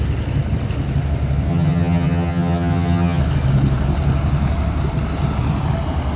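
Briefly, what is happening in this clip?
Motor cruiser's inboard engine running steadily at slow speed, a low rumble with a faint steady hum above it.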